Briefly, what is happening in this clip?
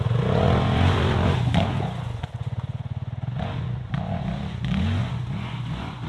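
2019 Honda CRF450L's single-cylinder four-stroke engine revving up and down in repeated throttle blips as the dirt bike crawls over rough trail.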